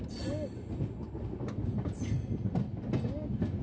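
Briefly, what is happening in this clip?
Train running on the track, its wheels clattering over rail joints above a steady low rumble.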